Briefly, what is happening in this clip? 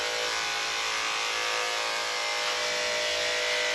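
Corded electric dog-grooming clipper fitted with a 4F blade, running with a steady hum as it trims the fur on a dog's head.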